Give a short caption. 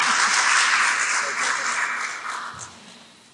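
Audience applauding.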